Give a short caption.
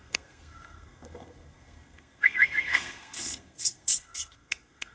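Birds chirping.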